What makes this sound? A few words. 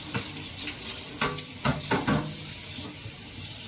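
kitchen faucet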